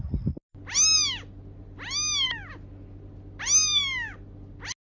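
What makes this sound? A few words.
rooster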